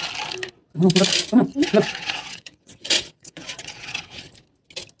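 Small coloured aquarium pebbles clattering against the glass bottom of a fish tank as they are poured and spread by hand, in several short bursts.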